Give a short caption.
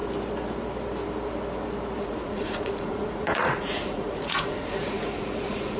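Scissors snipping a small clump of elk hair off the hide.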